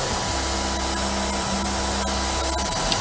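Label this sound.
static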